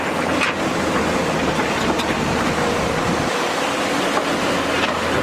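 JCB tracked excavator's diesel engine running steadily under load with a held hydraulic tone, while the bucket scrapes rock and earth. A few sharp knocks of rock come about half a second in, near the middle and near the end.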